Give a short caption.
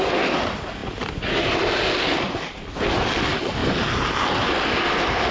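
Snowboard sliding down a snow slope.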